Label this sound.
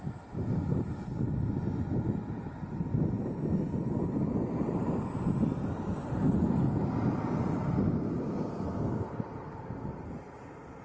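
model airplane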